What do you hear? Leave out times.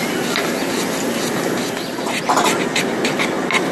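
Chef's knife cutting through slices of raw potato and knocking on a bamboo cutting board.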